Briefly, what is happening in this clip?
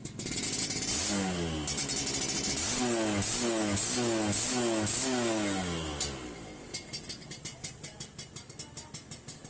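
Suzuki Sport 120's two-stroke single-cylinder engine idling with a steady pulsing exhaust note.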